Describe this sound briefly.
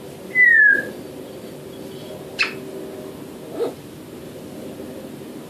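Congo African grey parrot whistling and clicking.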